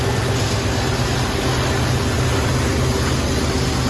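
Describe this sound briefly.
Diesel locomotive engine running steadily at close range, with a deep, constant rumble.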